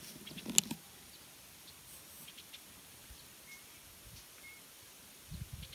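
Camera handling noise as the camera is panned: a cluster of rumble and knocks close to the microphone about a second in, scattered faint clicks, and low rumbling knocks again near the end. Two short high peeps come around the middle.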